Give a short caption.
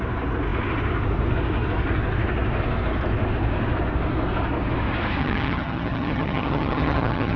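A steam locomotive's chime whistle holds a chord of several notes.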